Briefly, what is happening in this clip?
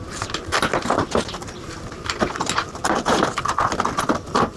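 A roof-rack mounting bracket being worked by hand up into a Jeep Gladiator hardtop's roof rail during test fitting: irregular clicks, taps and light rattles, coming in small clusters.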